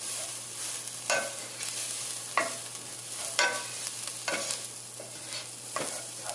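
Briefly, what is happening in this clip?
Wooden spoon stirring and scraping chopped shallots and garlic around a nonstick pot, with a steady sizzle of them frying in olive oil underneath.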